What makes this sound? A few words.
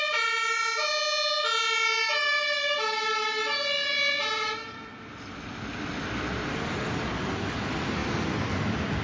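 siren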